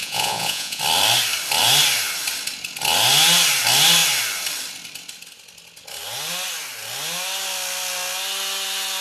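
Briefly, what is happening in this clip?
Stihl MS 291 chainsaw with a ripping chain, mounted in a Granberg mini mill.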